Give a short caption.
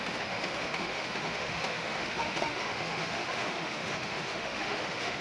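Steady rain falling: an even, unbroken hiss of rain that holds at the same level throughout.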